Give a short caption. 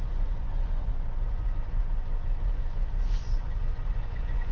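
Heavy diesel engine of a Peterbilt 379 semi truck idling, heard from inside the cab.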